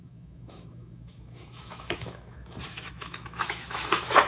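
Pages of a large picture book being handled and turned, paper rustling and crackling with small clicks, growing louder towards the end.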